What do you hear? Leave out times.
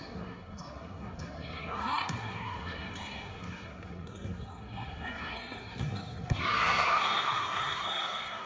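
Volleyball rally in a reverberant gym: the ball struck several times between scattered calls from players.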